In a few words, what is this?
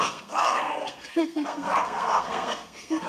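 dog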